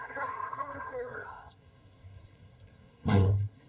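A cat meowing: one long call of under two seconds, dipping in pitch at its end. A short loud burst of noise follows a little past three seconds in.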